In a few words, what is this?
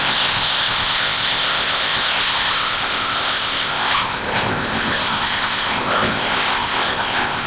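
water spray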